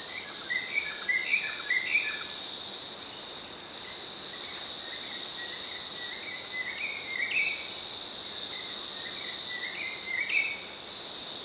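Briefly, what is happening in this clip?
Steady, cricket-like chorus of insects.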